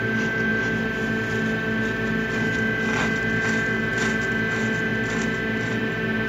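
Chicken eggs being turned by hand on a straw bed, giving faint light clicks as the shells knock together, the clearest about three and four seconds in, over a steady electrical hum.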